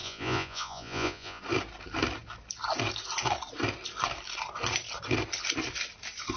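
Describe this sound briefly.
Crushed ice being chewed: dense, irregular crunching that keeps going.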